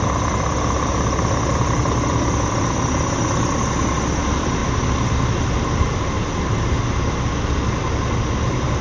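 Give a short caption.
Scania R450 Euro 6 truck's 13-litre six-cylinder diesel idling steadily, a low rumble with a steady high-pitched whine over it.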